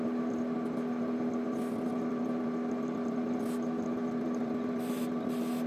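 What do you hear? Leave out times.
Wood lathe's electric motor running steadily with a constant hum while the wooden workpiece spins without being cut.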